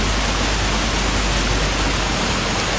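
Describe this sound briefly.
Steady, even rush of running water, unbroken throughout.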